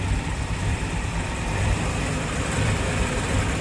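Land Rover Series III petrol engine idling steadily after a tune-up with a new Weber carburettor. It runs better than before but is still a little choppy.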